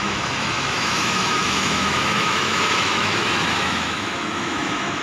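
Intercity coach driving past close by, its diesel engine running low under a hiss of tyres on the wet road. The hiss swells to its loudest about two and a half seconds in, then eases as the coach pulls away.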